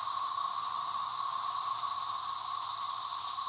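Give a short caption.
Dense chorus of Brood XIX periodical cicadas: a loud, unbroken droning hum with a strong high hiss above it, swelling slightly and fading back.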